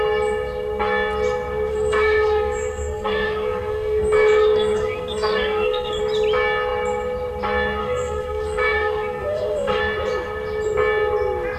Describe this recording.
What is interesting in this recording is the changing tone of the bells after the initial three-ring signature. I imagine a different hammer/clapper is used to achieve the slightly 'phasey' and duller sounding ring for the continuous tolling that follows. Oh and at the beginning you can here the rustle of a field mouse curious as to what I was doing - very sweet!